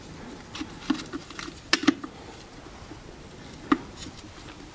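A screwdriver driving a small screw into a Land Cruiser 80 series alternator, with irregular light clicks and taps of the tool and parts. The sharpest click comes about two seconds in and another about four seconds in.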